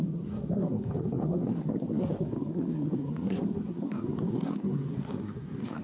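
Footsteps of a person walking at a steady pace over dirt and gravel, an irregular run of scuffs and small clicks.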